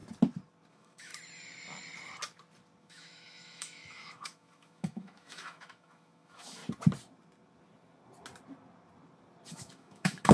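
Shoe molding being handled and pressed into place against the base of a cabinet, with scattered light knocks and two short stretches of steady hiss. Near the end a 23-gauge pin nailer fires twice in quick succession with sharp, loud snaps.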